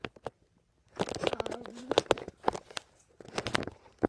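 Handling noise from a phone held up close: rustling, crackling and knocking as it rubs against hair and fur, with a short voice-like pitched sound about a second in.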